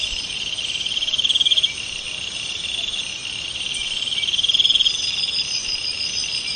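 A faint chorus of night insects trilling high and fast, with crickets prominent. The trilling swells louder twice, about one and a half seconds in and again about five seconds in.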